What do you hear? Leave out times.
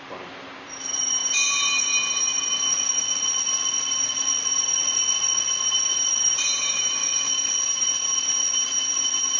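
Altar bells rung for the elevation of the host at the consecration.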